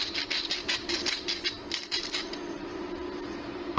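Hand-twisted pepper mill grinding black peppercorns: a fast run of gritty clicks, about five a second, that stops about two and a half seconds in. A single sharp click comes near the end.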